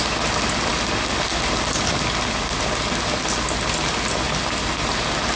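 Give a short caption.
Battered sweet potato slices deep-frying in hot oil in a pan.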